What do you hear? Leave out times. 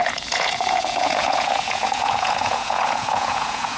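Carbonated cola poured from a plastic bottle into a glass of ice cubes, fizzing and crackling as it fills, its pitch creeping upward.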